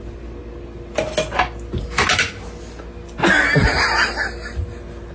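Glassware and bar tools clinking as a cocktail is made: a few sharp clinks in the first half, then about a second of louder clattering and rattling.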